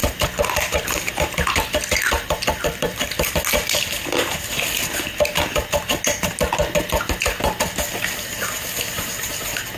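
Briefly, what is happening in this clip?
Wooden chopsticks stirring melting sugar in a small metal saucepan, in quick irregular clicks and scrapes against the pan. Early on the sugar is still grainy.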